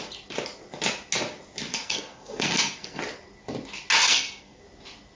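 A glass jar and its lid being handled on a kitchen counter: a string of short, irregular clicks and knocks, the loudest about three and a half seconds in, then quiet.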